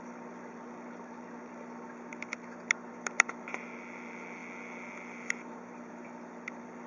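Steady hum and hiss of an aquarium air pump driving a bubble wall. About halfway through comes a cluster of sharp clicks, then a faint high whine for a second and a half, and two more single clicks later.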